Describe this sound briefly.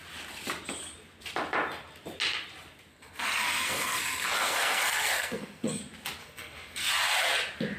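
A few sharp knocks as a floor tile is set in place.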